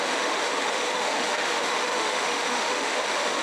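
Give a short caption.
KiHa 40 diesel railcar standing with its engine idling, heard inside the car as a steady hum and hiss.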